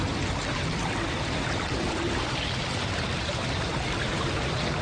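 Soft, steady sound of running water in an outdoor hot-spring bath, an even trickle and flow with no breaks.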